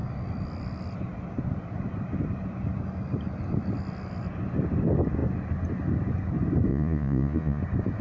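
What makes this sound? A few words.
wind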